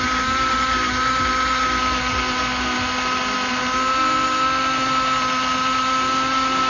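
Black+Decker 18 V cordless drill running at one steady speed, spinning a potato skewered on a wood bit against a hand peeler; its motor whine holds a single pitch throughout.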